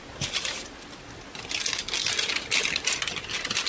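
Dried tea bag paper being peeled off a crinkly plastic cereal-box liner: a brief crackle about half a second in, then about two seconds of crinkling and rustling of the plastic.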